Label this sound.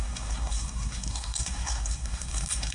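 caracal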